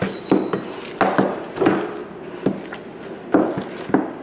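Potato masher mashing boiled potatoes in a stainless steel bowl: a run of sharp, irregular knocks about every half second as the masher strikes down through the potatoes.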